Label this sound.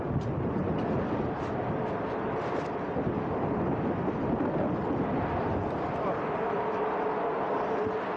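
ship machinery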